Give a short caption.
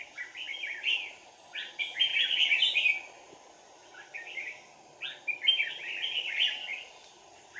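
Red-whiskered bulbul singing.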